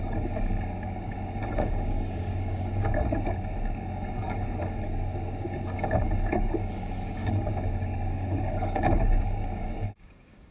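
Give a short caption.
Boat engine running steadily with a low, even drone, and a few brief knocks on top.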